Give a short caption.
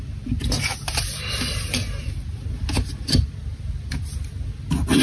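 Pencil scratching faintly on paper as a line is ruled along a plastic set square, with light ticks as the set square is set down and moved.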